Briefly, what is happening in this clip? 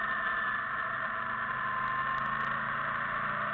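Motorcycle engine running under way, its note slowly rising and falling with road speed.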